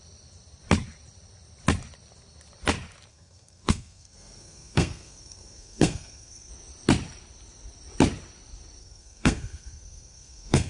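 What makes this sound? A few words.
chopping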